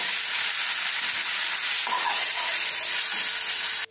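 Chicken pieces and spice paste sizzling in a metal kadai as a metal spatula stirs and scrapes them, the chicken being fried down (kosha) in the masala. The sound drops out for a moment near the end.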